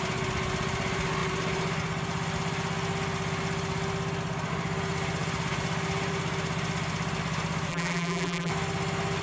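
Engine of a hydraulic post-driver power pack running steadily at idle, with an even, fast pulse.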